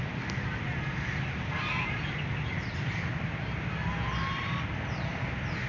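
Outdoor park ambience: a steady low rumble under a few scattered bird calls, including a call about two seconds in, a short whistle about four seconds in, and quick high chirps after it.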